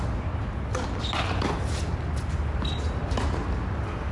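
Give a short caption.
Tennis rally on an outdoor hard court.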